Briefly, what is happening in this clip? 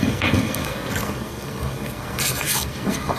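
Paper and card being handled on a tabletop: soft rustling and scattered light taps as sheets and a brown paper bag are slid about and laid down.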